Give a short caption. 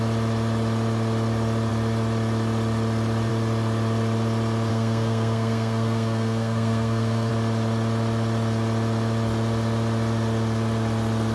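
Engine of a small orange tractor running at a constant speed as it drives, a steady hum that never changes pitch.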